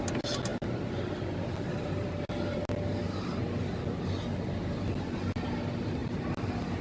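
Steady background noise of a large, nearly empty exhibition hall, an even rushing hum like ventilation picked up on a handheld streaming microphone. The audio cuts out for an instant three times.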